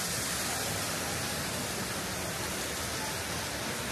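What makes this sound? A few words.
traffic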